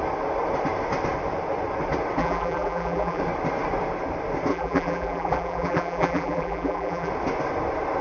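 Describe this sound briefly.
A moving train heard from inside the carriage: a steady rumble of wheels on rails, with frequent sharp clicks and clatter.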